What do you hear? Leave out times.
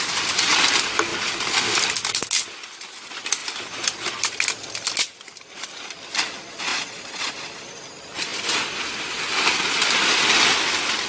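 Dry grass stems, twigs and leaves crackling and rustling as a person pushes through undergrowth and pulls at the plants, coming in spells with short quieter gaps.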